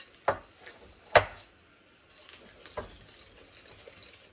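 A mixing utensil stirring a thick chocolate mixture of condensed milk, cocoa powder and melted butter in a bowl, knocking against the bowl a few times, loudest about one and a half seconds in.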